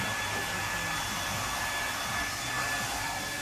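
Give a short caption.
Handheld hair dryer blowing steadily as it dries a dog's wet coat: a rush of air with a thin, steady high whine on top.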